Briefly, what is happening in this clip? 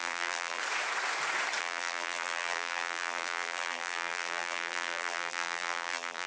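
Audience applause.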